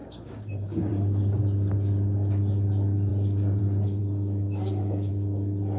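Pelung rooster crowing: one long, low, steady crow that starts about a second in and holds for about five seconds.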